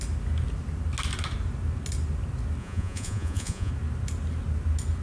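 Computer keyboard keys and clicks tapped irregularly, about a dozen in all, while shortcuts are entered to add shader nodes. A steady low hum sits underneath.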